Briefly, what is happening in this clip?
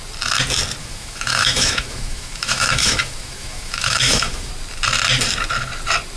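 A kitchen knife slicing through small red onions onto a wooden board.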